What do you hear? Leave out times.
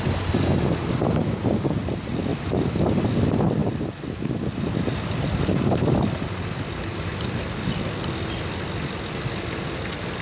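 Road traffic noise heard from a moving bicycle.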